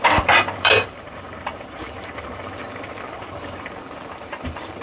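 A pot lid is set down with three quick clanks, the last one ringing, about half a second to a second in. Then the soft sound of minced mutton simmering in a pot, stirred with a wooden spatula.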